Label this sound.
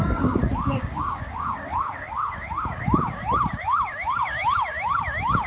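siren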